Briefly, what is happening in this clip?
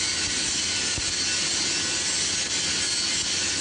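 Electric arc welding: the arc runs with a steady crackling hiss.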